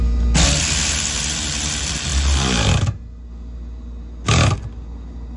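Power tool turning a socket on the engine splash-shield bolts: one run of about two and a half seconds that winds down, then two short bursts.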